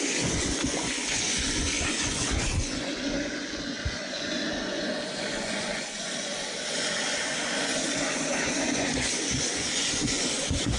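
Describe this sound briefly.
Water running and splashing steadily into a plastic cooler as a soft-shelled turtle is rinsed in it, with a few knocks against the cooler.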